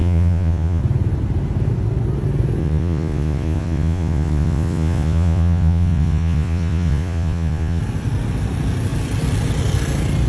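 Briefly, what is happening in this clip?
Road traffic close by: motorbike engines passing at low speed amid other vehicles, a loud steady noise with no distinct revs.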